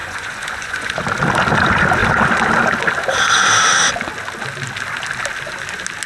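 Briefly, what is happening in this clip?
Underwater recording.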